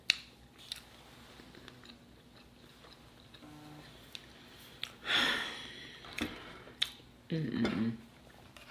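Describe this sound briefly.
Close-miked mouth sounds of someone eating fried catfish.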